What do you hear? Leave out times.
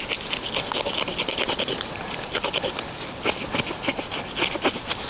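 A spoon scraping the scales off a small bream.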